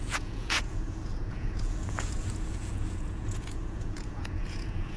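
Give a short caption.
Steady low rumble of a car's engine and tyres on a paved road, heard from inside the cabin.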